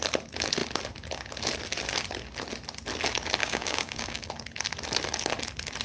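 Clear plastic wrapper of a packaged cream puff crinkling continuously as it is pulled open by hand.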